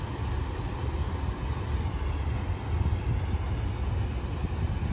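Steady low rumble of heavy diesel vehicles.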